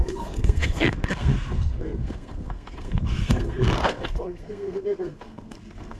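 Rough, rumbling handling noise from a hand covering the camera and its microphone, in two loud bursts near the start and about three seconds in, with people's voices talking in between.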